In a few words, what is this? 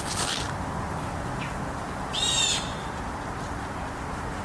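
bird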